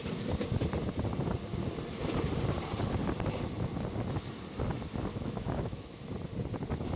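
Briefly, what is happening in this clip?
Passenger train running at speed, heard from an open coach door: the steady noise of the wheels on the rails and the moving coach.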